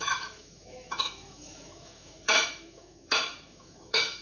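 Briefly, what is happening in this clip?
A metal spoon clinking against a ceramic bowl while tossing boiled green beans.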